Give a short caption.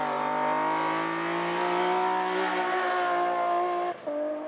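Rally car engines at high revs on a twisting road, heard in separate short clips. First a BMW E30 3 Series passes close by, its engine note holding fairly steady.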